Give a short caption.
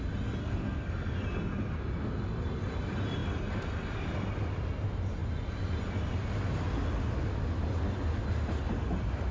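Freight train's autorack and flat cars rolling past at speed: a steady, loud rumble of steel wheels on rail.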